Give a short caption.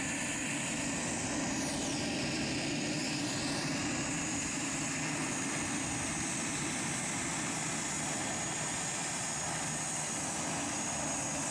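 Pilatus PC-12 single-engine turboprop heard from afar as it lands, a low rumble.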